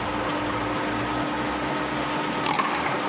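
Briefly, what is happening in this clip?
Industrial shaft shredder running with a steady mechanical hum and low rumble.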